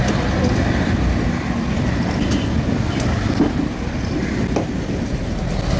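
Steady low rumble of trucks and traffic on the road, with a few sharp knocks of a heavy curved knife chopping through a fish into a wooden board: the loudest about three and a half seconds in, another near five seconds.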